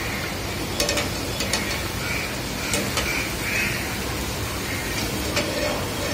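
Urad dal vadas deep-frying in hot oil, a steady sizzle, with a few faint clicks. Short bird calls sound now and then through it.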